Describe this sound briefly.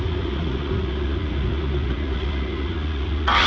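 Makita angle-grinder polisher spinning an orange buff loaded with brown rouge against aluminium diamond plate: a high, steady motor whine over the scuffing of the buff on the metal.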